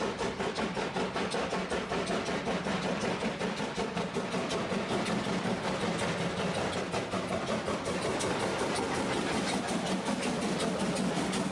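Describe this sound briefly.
Steam locomotive passing close by, its exhaust beating in a rapid, even rhythm with hissing steam.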